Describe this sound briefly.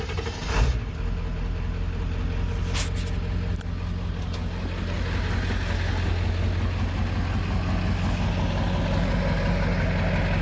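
Ford 7.3-litre Power Stroke turbo-diesel V8 starting for the first time through a freshly fitted 4-inch straight-pipe exhaust.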